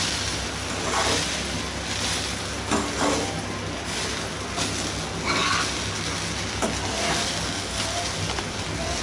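Spoon stirring and scraping cooked rice and grated carrot around a metal pan, in short irregular strokes over a low steady hum.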